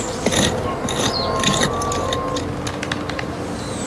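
Small metal hand trowel scraping and clicking through soil and small stones, with a busy run of scrapes in the first couple of seconds and a few scattered clicks after.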